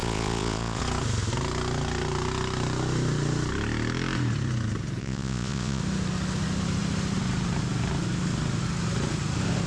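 Off-road vehicle engine running, its pitch shifting up and down in the first few seconds, then holding a steadier note.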